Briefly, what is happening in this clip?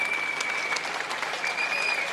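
A protest crowd applauding, many hands clapping at once.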